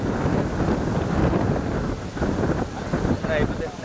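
Wind blowing hard on the microphone, with sea surf breaking behind it.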